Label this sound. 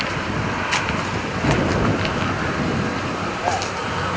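ambient noise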